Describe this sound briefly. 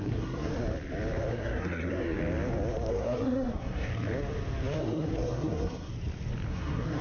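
Motocross bike's engine heard from the rider's helmet camera, revving up and down over and over as the bike is ridden hard around the track.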